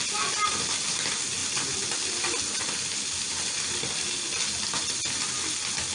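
Whole pabda fish shallow-frying in hot oil in a pan: a steady sizzle with scattered small crackles.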